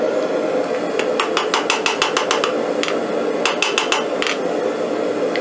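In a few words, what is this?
hammer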